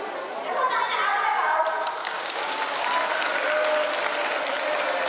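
An audience clapping, building up about half a second in and then holding steady, with voices over it.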